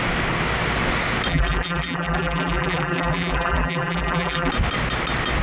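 A metal spoon clinking lightly against glass and a plastic jar as glitter is scooped and tapped off into a measuring cup of heated plastisol. There are about four quick taps one and a half seconds in and a faster run of about seven near the end.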